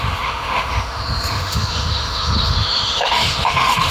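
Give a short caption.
Birds chirping in the background, short high notes that drop in pitch, over a low rumble of wind on the microphone.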